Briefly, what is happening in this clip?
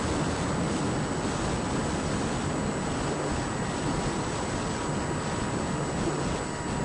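RC model airplane's motor and propeller running in flight, heard from a camera on the plane: a steady whining tone under heavy wind noise on the microphone.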